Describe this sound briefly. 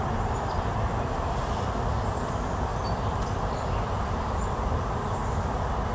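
Steady outdoor background noise, a low even rush, with a few faint, brief high chirps scattered through it.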